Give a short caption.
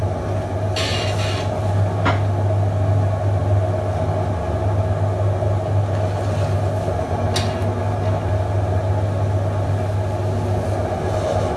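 Electric potter's wheel running with a steady motor hum as terracotta clay is centred on it, pushed down and drawn up into a cone.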